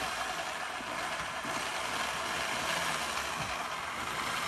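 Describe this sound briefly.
PullzAll portable electric hoist switching on after a click and running steadily with a cylinder head hanging from its chain.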